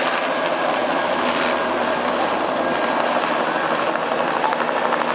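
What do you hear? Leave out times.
Light helicopter lifting off a helipad and flying away, its turbine and rotor running steadily.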